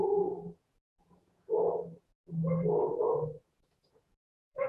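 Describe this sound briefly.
A dog barking repeatedly in separate bursts, each cut off by silence.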